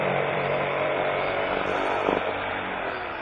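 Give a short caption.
Handheld electric circular saw cutting through a corrugated ondulin (bitumen) roofing sheet.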